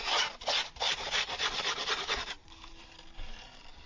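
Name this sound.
grip tape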